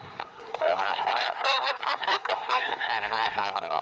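Air traffic control radio voice heard through a handheld airband scanner's speaker, thin and tinny, coming in about a second in and running on as continuous talk.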